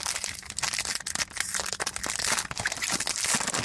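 Crinkly wrapper of a 2012-13 Panini Prestige basketball trading-card pack, torn open and crumpled by hand: a dense, irregular run of crackles and rustles.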